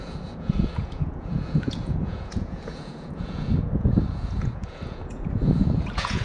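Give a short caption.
Shallow water sloshing and lapping as a hand and a wooden-handled hook reach into it to pull up a trap.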